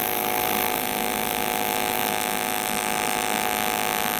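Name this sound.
TIG welding arc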